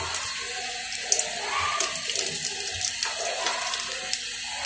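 Cornflour-coated potato wedges frying in hot oil in a kadhai: a steady sizzle with scattered small crackles and pops as more pieces go into the oil.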